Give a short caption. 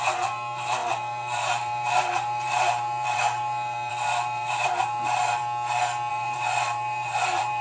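Corded electric hair clipper buzzing steadily while shaving long hair off the side of a head, with many short rasps as the blades bite into the hair. The rasps come in spells.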